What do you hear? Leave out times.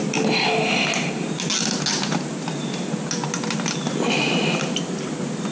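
Plastic zip ties being worked and pulled tight: short rasps and scattered irregular clicks from the ratchet and from handling.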